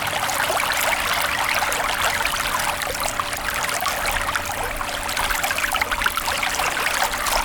Edersee, Fahrt mit einem Elektroboot
Germany, 7 August 2010